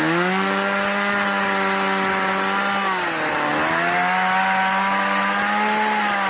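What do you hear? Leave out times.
Stihl chainsaw running at high revs while carving into a log.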